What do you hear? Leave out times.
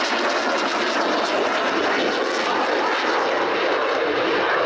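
Jet engines of aerobatic display jets flying overhead: a loud, steady rush of noise throughout.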